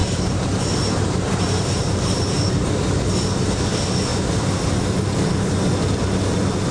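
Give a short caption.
Class 50 diesel locomotive's English Electric 16CSVT V16 engine running steadily under power, heard from inside the driving cab together with the rumble of wheels on rail and a high whine.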